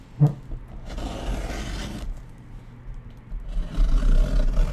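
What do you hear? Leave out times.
Clear plastic protective film being pulled and torn off a cardboard box, crinkling and scraping in several long pulls.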